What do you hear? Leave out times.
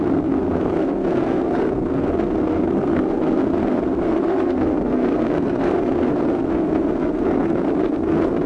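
Steady, loud travel noise on the camera's microphone: wind and road noise with no engine note standing out and no change in level.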